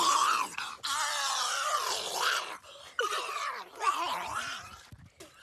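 A boy retching with loud, strained groans, in three long heaves.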